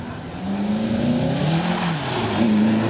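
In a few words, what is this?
car engine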